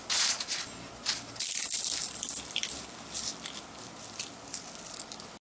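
Crisp baked phyllo pastry of spanakopita triangles crackling as they are handled with metal tongs and set down on a wire cooling rack, with light clicks of the tongs. The loudest crackles come about half a second and one and a half seconds in, and the sound stops abruptly near the end.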